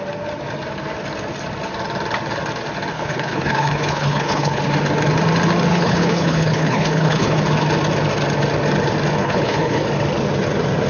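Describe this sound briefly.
Electric blower on a coal forge running, blowing air into a freshly lit fire of green coal.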